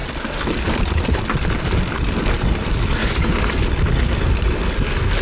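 Orbea Laufey hardtail mountain bike rolling over a rocky dirt singletrack: a steady low rumble of tyres and wind on the mic, with scattered sharp clicks and knocks as the bike rattles over stones.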